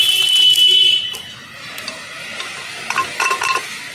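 Thick chana dal poured from an aluminium pressure cooker into a steel bowl. A high, steady squeal sounds for the first second or so, then a few light metallic clinks come about three seconds in.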